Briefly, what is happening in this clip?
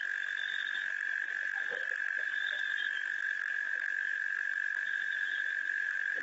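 Night chorus of frogs calling at a waterhole: a steady, unbroken high-pitched trill.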